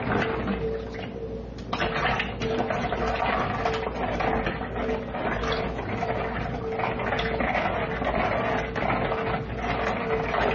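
A spoon stirring undissolved salts in water in a plastic mixing bowl: a continuous, irregular gritty scraping and clicking that starts about one and a half seconds in.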